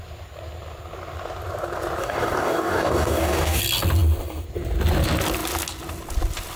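Gravel bike riding past on a dirt trail: tyres rolling over dirt and leaves, getting louder to a close pass about three and a half seconds in, then fading as it rides away.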